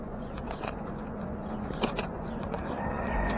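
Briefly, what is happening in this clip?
Street traffic running past.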